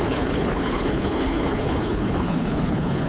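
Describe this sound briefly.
Kawasaki Ultra 310 jet ski's supercharged four-cylinder engine and jet pump running at cruising speed, heard from the handlebars.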